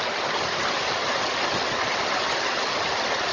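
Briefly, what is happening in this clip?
Water rushing steadily over a low rock ledge into a lake, an even splashing rush.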